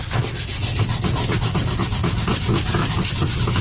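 A cloth painting towel rubbed quickly back and forth over crayon lines on paper, smudging and blending them: a steady run of short scrubbing strokes.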